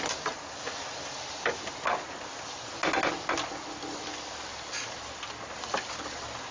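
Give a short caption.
VW Corrado engine-bay wiring harness being worked by hand.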